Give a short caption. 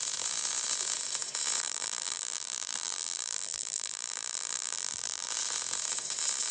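Wire-feed welder running a long bead, welding a steel strengthening plate to a car's chassis rail.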